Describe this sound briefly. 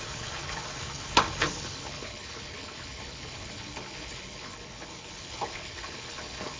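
Battered calamari frying in hot oil in an electric deep fryer set to 350 °F, a steady hiss of bubbling oil.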